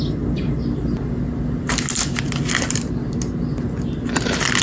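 Two short bursts of crunching and paper crinkling, about two seconds apart: a garlic-butter toasted bagel being lifted from parchment paper and bitten into.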